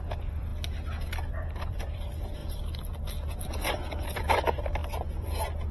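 Light scraping and clicking of hands handling a plastic fiber-optic splice tray and wrapping a foam strap around it, busiest about two-thirds of the way in, over a steady low rumble.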